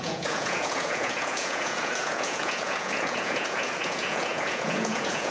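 A roomful of seated people applauding, many hands clapping together. The applause starts suddenly, swells about half a second in, holds steady and tails off near the end.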